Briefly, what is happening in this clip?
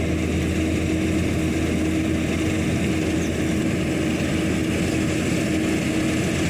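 Kubota rice combine harvester running as it cuts rice.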